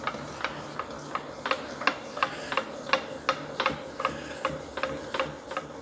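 Steady clicking, about three clicks a second, as the Cincinnati #2 tool and cutter grinder's table is slowly traversed under a dial test indicator. A steady low hum runs underneath.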